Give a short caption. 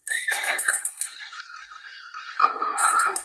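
High, squeaky whistle-like tones that bend slightly in pitch, alternating with short breathy hissing blows and small clicks, all made with the mouth held close against a handheld microphone.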